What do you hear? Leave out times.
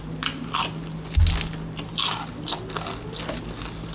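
Close-miked biting and chewing of a crispy fried spring roll (popiah goreng), with many short, sharp crunches.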